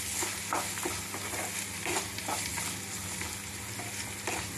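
Onion, tomato and fresh peas sizzling in hot mustard oil in a non-stick kadhai while a spatula stirs them, scraping and knocking against the pan about every half second. A steady low hum runs underneath.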